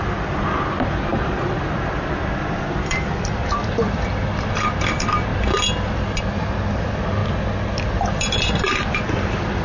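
Scattered light clicks and clinks of small objects being handled, most of them clustered about halfway through and again near the end, over a steady low hum.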